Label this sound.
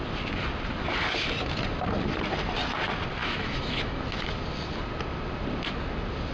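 paper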